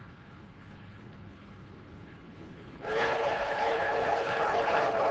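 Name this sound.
steam locomotive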